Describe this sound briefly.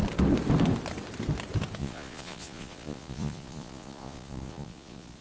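Rain falling.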